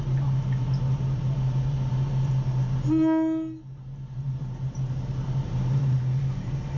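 Train horn sounding two short blasts about four seconds apart, the second near the end, over the steady drone of the train's engine as it crosses a steel truss railway bridge. The blasts warn the people walking on the track ahead.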